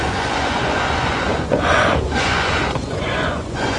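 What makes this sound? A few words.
breath blowing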